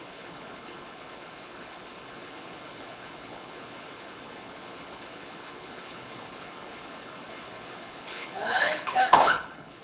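A cup dropped and clattering on a hard kitchen surface near the end, the loudest sound here, with a brief cry just before it. Before that there is only a steady faint hiss.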